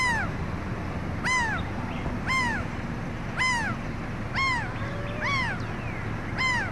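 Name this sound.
gull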